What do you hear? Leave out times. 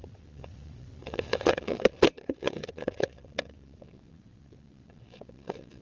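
Cats crunching and rustling in dry grass close to the microphone, heard as bursts of crackling and clicks.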